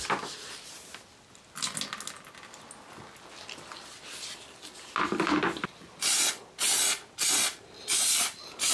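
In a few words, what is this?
spray can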